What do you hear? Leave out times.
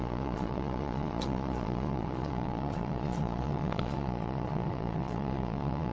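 Steady engine and road noise heard inside a moving car's cabin: an even low hum with a few faint clicks scattered through it.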